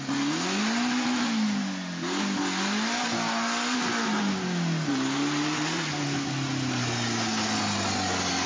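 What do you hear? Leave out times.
An off-road competition vehicle's engine revving hard.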